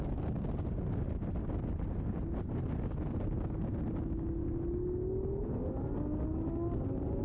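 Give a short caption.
Porsche 718 Boxster GTS at speed on track, heard onboard: steady wind and road noise buffet the microphone.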